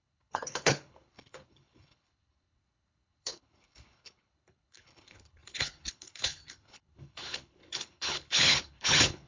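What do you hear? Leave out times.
Workshop handling clicks and knocks.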